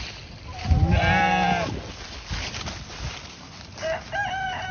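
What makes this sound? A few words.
rooster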